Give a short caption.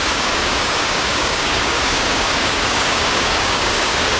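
Steady rushing of flowing water, an even unbroken noise with no change in level.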